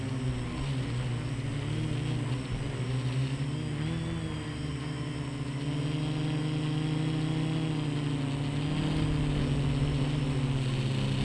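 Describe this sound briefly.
Quadcopter electric motors and propellers whirring steadily, the pitch wavering up and down as the throttle changes.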